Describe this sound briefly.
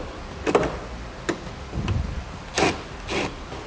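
Plastic car tail light assembly being refitted to the body: rubbing and light clicks.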